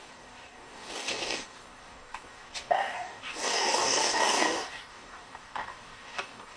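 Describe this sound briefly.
A person slurping instant noodles.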